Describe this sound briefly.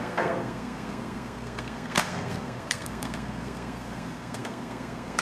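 Scattered sharp metal clicks and knocks from a stainless steel chocolate guitar cutter frame being handled.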